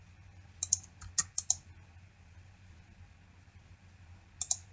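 Short, sharp clicks of a computer keyboard and mouse: a quick run of about six about a second in and two more near the end. A faint low hum lies underneath.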